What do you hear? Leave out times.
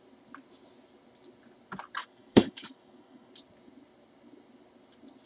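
Light, scattered clicks and taps of trading-card packaging and boxes being handled on a tabletop.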